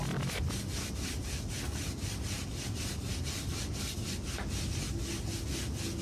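Wet cloth rag being scrubbed by hand with a brush against a tiled floor, in rapid, even back-and-forth strokes.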